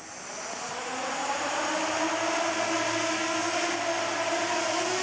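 Quadcopter's four propellers and electric motors spinning up and whirring steadily as it lifts off, with a thin high steady whine over the hum. A single sharp knock comes near the end.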